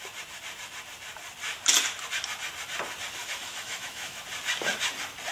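Wide flat bristle paintbrush scrubbing paint across canvas in quick back-and-forth strokes, a dry rasping rub, with one louder stroke about one and a half seconds in.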